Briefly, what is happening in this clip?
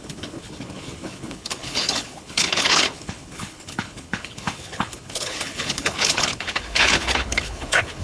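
Bamboo poles and slats being handled and fastened.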